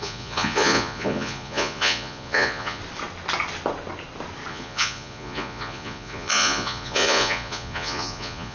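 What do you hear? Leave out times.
Scattered cracks and clicks of king crab and lobster shells being broken open and picked at, with clinks of utensils against dishes.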